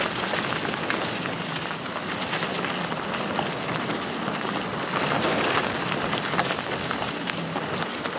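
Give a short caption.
Mountain bike rolling downhill over a forest trail covered in dry leaves: a loud, dense, unbroken crackle and rattle from the tyres on the leaf litter and the bike shaking over the bumps.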